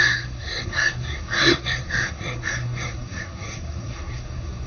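A woman's short, gasping sobbing breaths, about three a second, getting weaker toward the end, over a low steady hum.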